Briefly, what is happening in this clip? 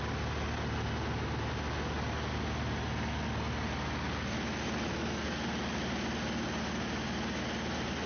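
Light propeller aircraft's engine and propeller droning steadily, heard inside the cockpit, over a steady rushing hiss.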